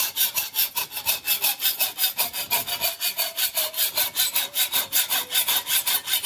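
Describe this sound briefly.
Hacksaw cutting through brass plate clamped in a bench vice.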